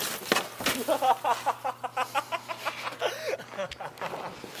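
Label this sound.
snowboard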